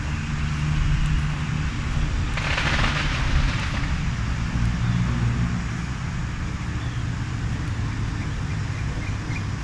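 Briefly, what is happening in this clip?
Road traffic.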